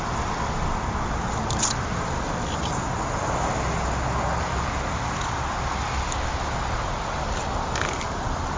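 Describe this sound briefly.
Steady low outdoor rumble, with a few light clicks as rubber-jacketed copper cables are shifted by hand in a metal bin.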